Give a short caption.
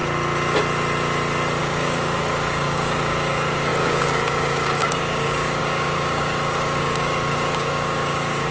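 Small gas engine of a Black Diamond hydraulic log splitter running steadily, its tone shifting as the ram is worked to split rounds of firewood. A few short sharp knocks or cracks.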